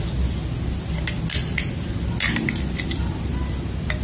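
Clear slime being folded onto a glass plate, making a few short, sharp clicks and pops between about one and two and a half seconds in, the last the loudest.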